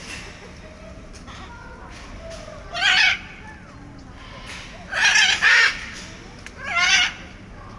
ZOO, Chorzów, Poland - (820 BI) Parrots
Binaural recording of parrots in Chorzów ZOO.
Recorded with DPA 4560 on Sound Devices MixPre6 II.
Górnośląsko-Zagłębiowska Metropolia, województwo śląskie, Polska, 26 June, 14:48